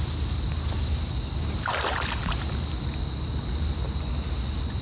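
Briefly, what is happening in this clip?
Steady high-pitched chorus of insects, with a few short rustles and knocks of hands working in the grass.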